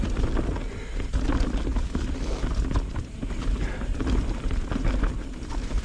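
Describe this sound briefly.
Mountain bike descending a rough leaf-covered forest trail: tyres rolling over leaves, rocks and roots with many sharp knocks and rattles from the bike, over a steady wind rumble on the camera microphone, and a few hard breaths from the rider.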